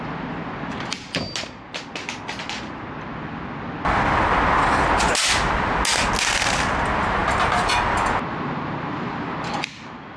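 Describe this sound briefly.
Plastic toy gel blaster (Nerf Pro Gelfire Igniter) dropped off a ladder several times, clattering and bouncing on a concrete patio, each drop a quick cluster of hard knocks.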